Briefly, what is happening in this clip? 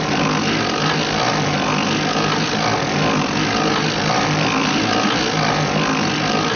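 Hand-cranked circular sock knitting machine cranked steadily, its latch needles clicking and clattering through the cams as the cylinder turns and knits rows of yarn.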